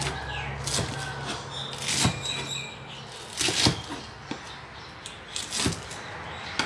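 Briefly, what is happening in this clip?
A kitchen knife cutting crisp lettuce leaves on a plastic cutting board, with the leaves being torn and handled: irregular crisp cuts and taps.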